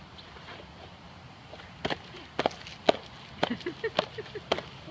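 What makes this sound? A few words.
voices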